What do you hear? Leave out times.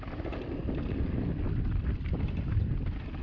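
Wind rushing over the microphone with the rumble of a mountain bike riding down a dirt trail, and a steady scatter of small clicks and rattles from the bike.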